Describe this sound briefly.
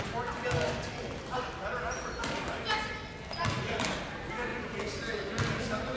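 A basketball being dribbled on a gym floor: several low bounces at uneven spacing, over the voices of players and spectators in a large hall.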